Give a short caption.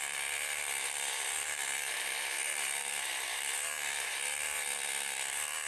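Handheld electric dreadlocks machine running continuously, its motor's pitch wavering up and down as it works through the hair.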